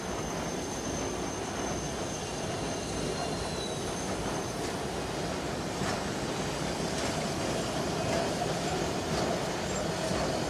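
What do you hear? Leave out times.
Freight train wagons rolling past close by.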